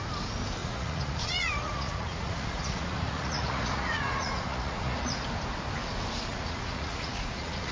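A domestic cat meowing: three short calls in the first half, the last one sliding down in pitch.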